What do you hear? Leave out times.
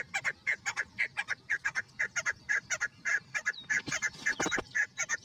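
Female chukar partridge (chakor) calling.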